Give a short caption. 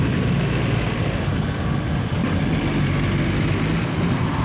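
New Holland tractor's diesel engine running steadily under load as it tows a full silage trailer past.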